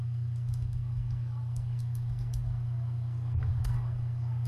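A few faint computer mouse clicks and key taps, with a louder click about three and a half seconds in, over a steady low hum.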